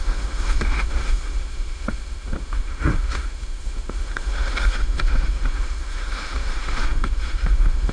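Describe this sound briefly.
Snowboard riding through powder snow: an uneven swishing and scraping of the board through the snow that swells and fades, with irregular knocks. Wind rumbles on the microphone throughout.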